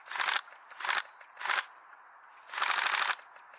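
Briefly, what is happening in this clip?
Airsoft rifle firing about six short full-auto bursts at close range.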